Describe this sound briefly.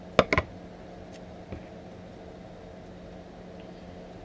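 Workbench handling sounds over a steady low hum.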